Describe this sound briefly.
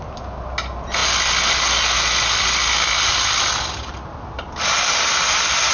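Cordless electric ratchet running in the 6 mm Allen-head bolts that hold the oil pump: one short burst.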